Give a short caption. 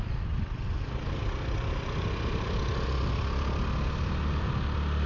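Wind buffeting the microphone of a camera on a moving scooter, over the steady running of the scooter's small engine.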